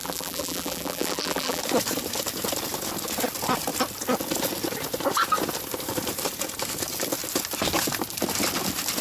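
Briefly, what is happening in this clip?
A flock of ducks feeding, bills pattering and clicking at the food on the ground.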